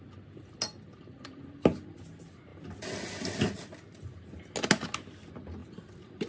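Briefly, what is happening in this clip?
A spoon clinking and knocking against a plastic jar and a stainless steel pan while chili powder is scooped in: scattered sharp clicks.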